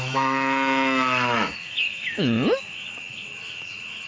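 A cow mooing: one long, low moo that drops in pitch at the end, then about a second later a short call that swoops down and back up. A steady high tone runs underneath.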